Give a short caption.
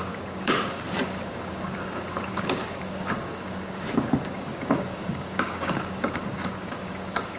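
Scattered small clicks and taps of a precision screwdriver and fingers on the tiny screws and metal brackets inside an opened iPhone, coming at irregular intervals over a low steady hum.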